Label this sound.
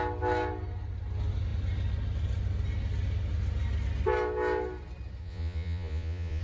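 train horn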